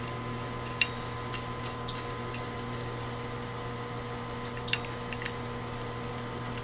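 A few light metallic clicks and ticks of a screwdriver against the Carter BBS carburetor body while the main discharge jet is being seated, the sharpest about a second in and about five seconds in, over a steady low hum.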